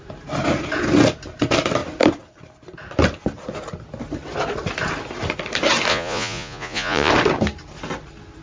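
A folding knife slitting packing tape on a cardboard shipping box, then the cardboard flaps pulled open and a plastic bag drawn out, with scraping, crinkling and a few sharp clicks.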